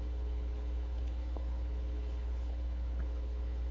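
Steady low electrical mains hum with a few faint clicks.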